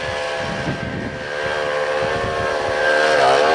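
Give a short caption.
Rokon two-wheel-drive motorcycle's engine running and being revved as the bike rides through snow.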